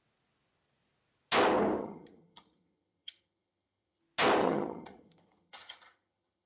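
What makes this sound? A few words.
pistol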